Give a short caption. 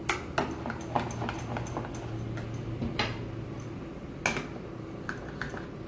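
Metal spoons stirring curd in small ceramic bowls, with frequent light clinks and taps of spoon against bowl, over a faint steady hum.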